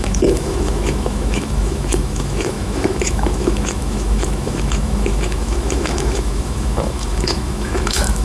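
Close-miked chewing of a McChicken sandwich: a run of small wet mouth clicks and smacks, with a sharper click about half a second in and a crisp bite into the sandwich about eight seconds in.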